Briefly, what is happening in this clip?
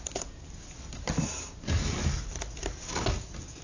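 Wooden jigsaw puzzle pieces being fitted in by hand: scattered light clicks and taps, with short scraping and rustling as pieces slide over the board.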